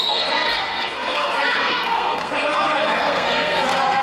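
Voices shouting and calling out in an echoing gymnasium, with a few dull thuds from wrestlers moving on the mat and a brief high squeak at the very start.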